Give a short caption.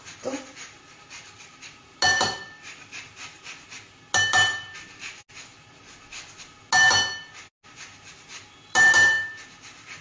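A metal zester/grater knocking against the rim of a bowl as orange zest is grated into it.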